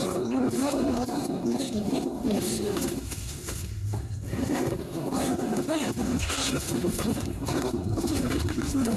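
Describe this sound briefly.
Grass and dry stalks rustling and a wire-mesh cage rat trap rattling as it is handled, with animal noises mixed in.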